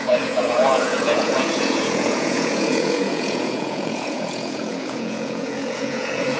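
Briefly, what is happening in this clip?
Several quarter midget race cars' small single-cylinder Honda engines running together as the pack laps the oval.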